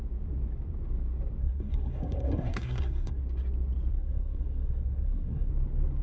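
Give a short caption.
A vehicle's engine and drivetrain running steadily at low speed in four-wheel travel over a snowy trail, heard from inside the cab as a loud, steady low drone.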